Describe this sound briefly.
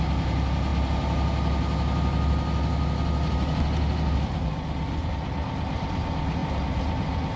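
Scania CL94UB city bus's Scania DC9 five-cylinder diesel engine running, heard from inside the passenger cabin.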